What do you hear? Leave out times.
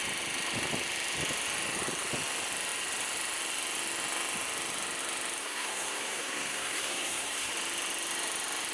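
A České dráhy InterPanter electric multiple unit pulling out.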